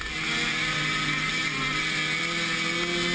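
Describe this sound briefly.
A car's engine heard from inside the cabin, revving up and down constantly as the car is driven sideways through a drift.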